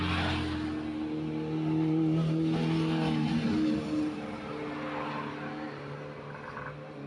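A motor vehicle's engine running steadily, its pitch dropping slightly about a second in, with the rush of vehicles passing several times.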